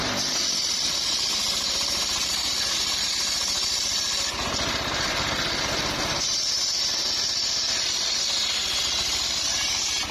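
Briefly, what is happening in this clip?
Homemade circular saw bench running under power, its large blade ripping mahogany planks.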